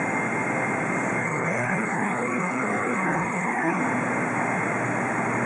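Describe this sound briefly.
Cabin noise inside a Boeing 777-300 taxiing on low engine thrust: a steady rush of jet engine and airflow noise with a faint steady high whine, not changing in loudness.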